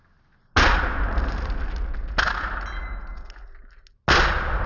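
AGG V2 airsoft gas grenade bursting three times, each a sudden loud bang followed by a rush of escaping gas that fades over a second or two. Small metallic clinks and clatters follow as the casing halves and BBs land.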